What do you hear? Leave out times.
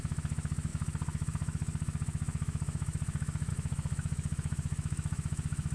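A tour boat's engine running steadily at low cruising speed: an even, fast low throb that does not change.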